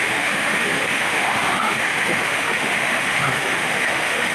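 Steady rush of running water, with faint voices in the distance.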